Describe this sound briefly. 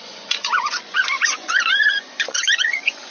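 Felt-tip markers squeaking as they are dragged across a blue latex glove, in clusters of short squeaks that waver up and down in pitch.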